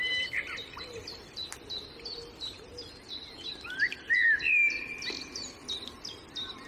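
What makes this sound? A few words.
birds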